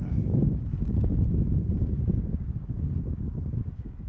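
Wind buffeting the microphone: a low, uneven rumble that eases off slightly near the end.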